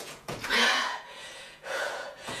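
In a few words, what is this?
breathing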